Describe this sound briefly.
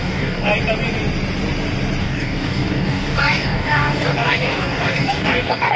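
Steady low engine and road rumble inside a sleeper bus cabin.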